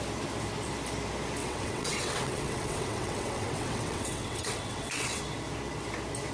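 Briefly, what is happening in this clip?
Metal spatula knocking and scraping against a metal kadai while gram flour is stirred as it roasts in ghee.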